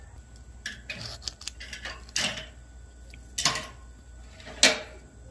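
Small metal clicks and clinks as the hardened camshaft retainer plate and its bolts are fitted by hand against a Hemi engine block. A handful of separate sharp taps, the loudest near the end.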